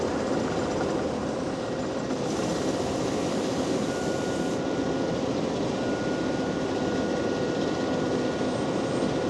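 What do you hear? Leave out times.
Heavy asphalt-paving machinery running steadily: diesel engines and hydraulics working as the paver and rollers lay asphalt.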